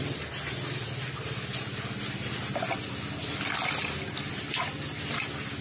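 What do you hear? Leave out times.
Several short splashes of water in a plastic basin as fish are handled in it, over a steady low hum.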